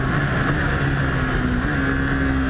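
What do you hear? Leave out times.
Ducati Hypermotard's 821 cc Testastretta L-twin engine running hard at track speed, heard from a camera mounted on the bike. Its pitch rises and falls with the throttle.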